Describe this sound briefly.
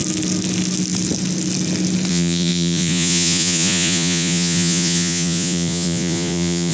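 Needlefish fillets sizzling as they fry in butter in a small non-stick pan, with a low steady hum underneath.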